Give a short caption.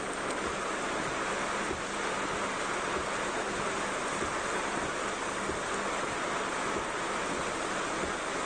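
Heavy typhoon rain pouring steadily, heard from inside a car, with many small irregular hits of drops on the body.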